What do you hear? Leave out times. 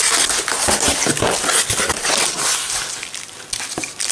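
Clear plastic bags crinkling and rustling as parts are handled in a cardboard box.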